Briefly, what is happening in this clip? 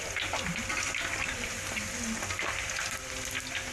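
Chicken pieces deep-frying in hot oil in a wok: a steady crackling sizzle with frequent sharp pops.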